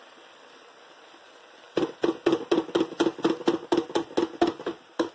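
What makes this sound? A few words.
tin can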